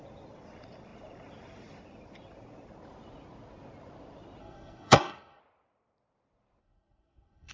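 A single Beretta M9A4 9 mm pistol shot firing 115-grain ball, a sharp crack about five seconds in, over steady background noise. A smaller sharp click comes near the end.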